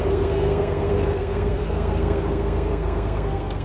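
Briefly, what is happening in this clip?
Van's RV-4 light aircraft's piston engine and propeller running steadily at low ground power, heard from inside the cockpit as the plane moves on the ground.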